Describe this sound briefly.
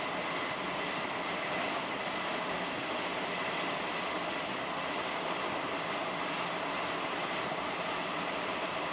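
Passenger train running at speed through a tunnel, heard inside the carriage: a steady loud roar of wheels and rushing air, with a thin high-pitched tone held throughout.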